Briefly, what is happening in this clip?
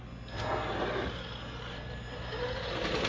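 Small electric motor and drivetrain of a Traxxas TRX4 RC rock crawler whirring in short bursts.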